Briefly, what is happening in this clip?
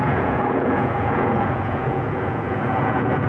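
Aircraft engine droning overhead, a steady hum that falls slowly in pitch over a loud, dense rushing background.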